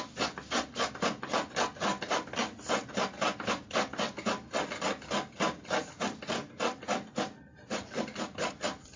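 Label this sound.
coconut grater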